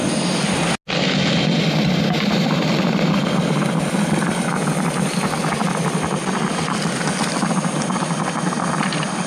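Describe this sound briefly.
Portable butane gas stove burner hissing steadily under a pot of soup boiling, with a patter of small bubbling pops and ticks.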